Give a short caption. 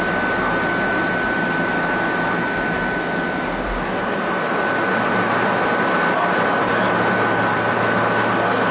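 Ichibata Electric Railway 2100-series electric train standing at the platform with its rooftop air conditioners and on-board equipment running: a steady hum and noise under one constant high whine.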